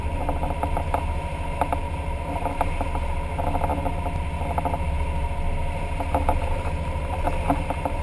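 Sportfishing boat's engine running steadily under way at trolling speed, with the rush of the wake and frequent short knocks and rattles.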